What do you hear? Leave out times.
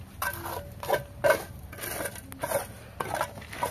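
Gravel and broken cinder-block rubble being scraped up by hand over a dirt floor.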